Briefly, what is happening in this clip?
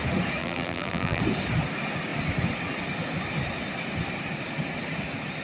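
A rake of passenger coaches rolling slowly past, a steady rumble of steel wheels on rail with irregular knocks over the joints and a faint high squeal on top.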